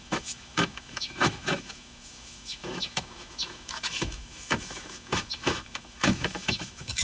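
Plastic passenger-side dashboard end cap of a 2017 Honda Ridgeline being pried off with a plastic trim tool: scattered clicks, taps and scrapes of plastic, with a loud sharp snap about six seconds in as the panel's clips let go.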